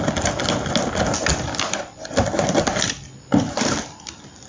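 Utility knife slitting and tearing the plastic film wrapped around a cardboard box, a fast run of small crackling clicks and scratches with two short pauses.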